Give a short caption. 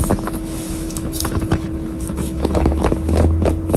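Foil wrapper of a large chocolate egg crinkling and clicking as a hand handles and turns it over.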